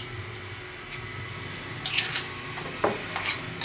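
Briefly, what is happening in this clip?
Metal spoon scraping and tapping against a bowl while mashing boiled egg yolks into mayonnaise.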